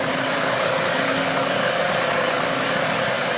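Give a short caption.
1973 Ski-Doo Elite snowmobile's two-stroke engine idling steadily.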